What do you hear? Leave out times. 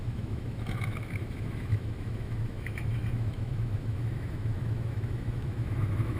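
Being towed up groomed snow on a drag lift: a steady low rumble of sliding over the snow, with a few faint scrapes.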